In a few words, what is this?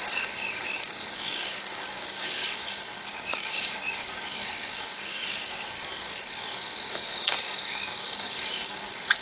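insects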